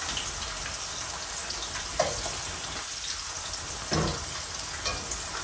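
Food sizzling steadily in a frying pan while a fork turns it.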